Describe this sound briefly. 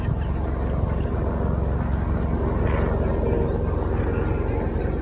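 A show-jumping horse cantering round a sand arena course, its hoofbeats mixed with faint voices over a steady low rumble.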